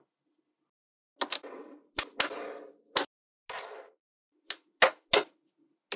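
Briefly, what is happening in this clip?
Magnetic balls snapping together with sharp, irregularly spaced clicks as strips and panels of them are pressed into place, with short rattling between the clicks as the balls shift against each other.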